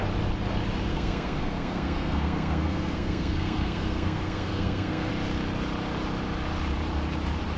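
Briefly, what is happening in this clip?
A vehicle engine idling steadily.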